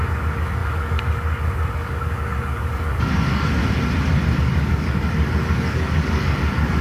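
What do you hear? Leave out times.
Diesel freight locomotive engines running as a train moves through the junction, a steady low rumble.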